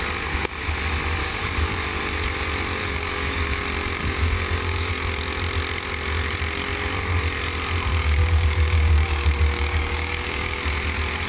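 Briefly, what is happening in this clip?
Racing kart engine held at high revs on track.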